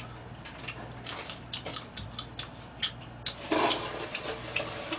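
A person eating with chopsticks from plastic food containers: scattered sharp clicks and smacks at irregular moments, with a short louder noisy patch a little before four seconds in, over a low steady hum.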